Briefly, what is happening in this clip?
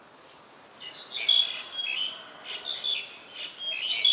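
Black-collared starling singing.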